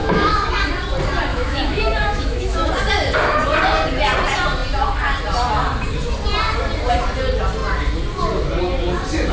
瑞芳鴨肉麵, Xinfeng Township - The duck noodle shop
The duck noodle shop, The waiters chatted with each other